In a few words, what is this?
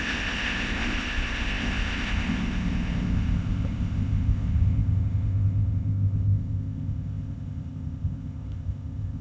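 car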